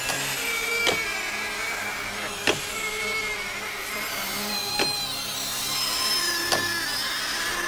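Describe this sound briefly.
Electroacoustic soundtrack built from processed recordings of real sounds.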